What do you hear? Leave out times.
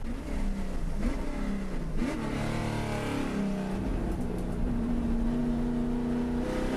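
Holden Commodore race car's V8 engine heard from inside the cabin, running hard under full throttle with the revs climbing.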